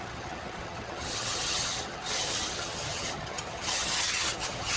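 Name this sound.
packing tape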